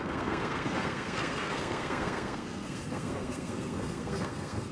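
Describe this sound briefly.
Airbus A320-200 jet airliner at takeoff thrust, its twin engines giving a loud, steady rumbling roar as it lifts off and climbs.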